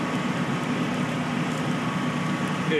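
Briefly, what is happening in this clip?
Steady low background hum.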